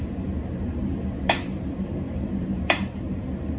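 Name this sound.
metronome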